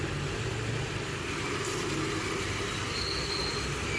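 Sound of a video playing on an iPhone, heard through a small portable speaker connected by cable: mostly hiss with faint low notes, and one click about two seconds in.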